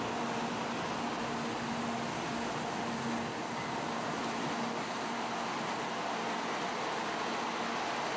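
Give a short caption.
N700-series Shinkansen train at the platform as it departs, a steady hum over a dense rushing noise.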